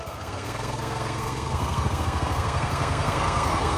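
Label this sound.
motorcycle engine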